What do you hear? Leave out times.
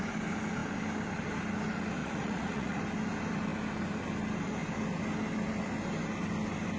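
Heavy Scania tractor unit's diesel engine running steadily with a deep, even hum.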